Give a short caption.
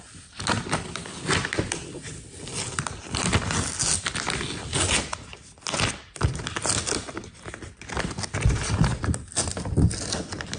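Clear gridded vinyl transfer tape being peeled off freshly laid vinyl decal letters, crackling and crinkling irregularly as it lifts away and bunches up.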